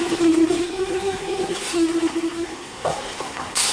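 A faint hummed note, held for about three seconds with a small step down in pitch partway through, given to the choir as its starting pitch. A short breathy hiss follows near the end.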